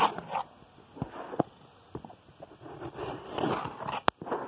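A cardboard shipping box handled and worked open close to the microphone: irregular scraping and rustling of cardboard, with a few sharp clicks.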